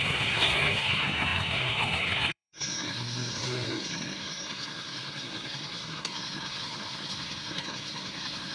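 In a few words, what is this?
engine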